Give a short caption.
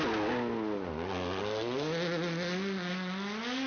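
Hyundai i20 WRC rally car's 1.6-litre turbocharged four-cylinder engine at stage pace passing close.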